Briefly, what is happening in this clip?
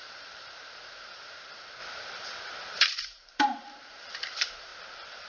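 A sword quick-draw gone wrong.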